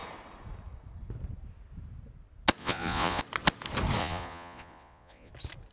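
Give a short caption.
A rapid string of pistol shots at steel targets, each hit answered by a ringing clang of steel.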